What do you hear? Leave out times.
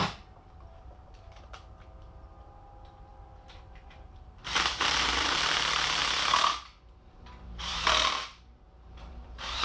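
Ridgid cordless impact driver with a 10 mm socket running down exhaust heat shield nuts.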